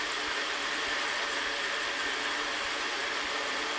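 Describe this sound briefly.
Metal lathe running with a steady gear whine.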